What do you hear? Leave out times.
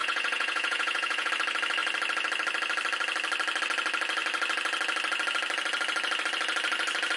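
Small flame licker (flame gulper) vacuum engine running steadily at speed and belt-driving a small generator: a steady buzzing drone of very rapid, even pulses.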